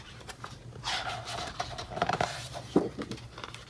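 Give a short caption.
Pages of a large scrapbook being turned by hand.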